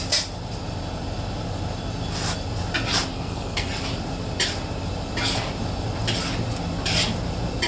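Metal spoon scraping against an aluminium wok as fish pieces are stirred through a thick spice paste, in short irregular strokes about one a second, over a steady low rumble.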